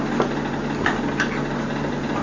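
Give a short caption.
Pipe wrench clinking and knocking on the metal stub of a broken angle valve at the wall outlet as it is gripped and worked loose: a handful of separate metallic knocks.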